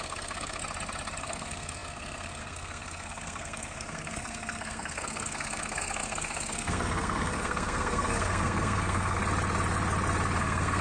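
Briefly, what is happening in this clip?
Diesel engine of a Sonalika DI 42 RX 42 hp tractor running steadily as the tractor is driven, heard close from the driver's seat.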